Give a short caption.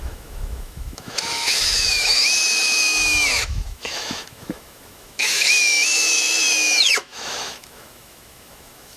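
Cordless drill driving wood screws into a cedar bench board.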